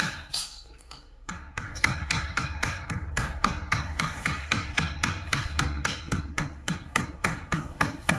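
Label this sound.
hammer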